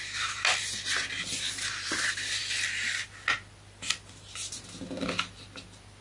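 A sheet of paper being handled and folded by hand: faint rustling, with a sharp crackle of the paper about half a second in and another near three and a half seconds in, then quieter with a few light taps as the crease is pressed down.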